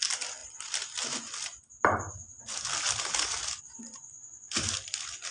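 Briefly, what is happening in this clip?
Clear plastic sheet crinkling and rustling in a series of bursts as dough is rolled flat under it with a rolling pin.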